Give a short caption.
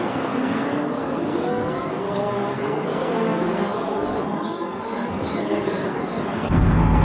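Road traffic with passing motorcycles and cars.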